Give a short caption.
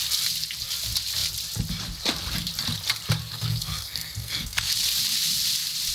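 Ice water pouring from a plastic container over a seated man and splashing onto a wooden deck. It comes in repeated dousings.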